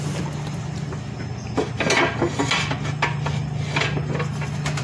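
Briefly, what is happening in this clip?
Raw meat being washed by hand in a plastic bowl of water: splashing and sloshing.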